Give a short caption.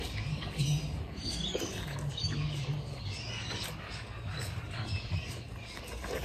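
A bottle of beer being chugged as a 'beer tornado': the glass bottle is held upside down at the mouth and the beer drains in a swirl, with quiet gulping. Birds chirp faintly in the background.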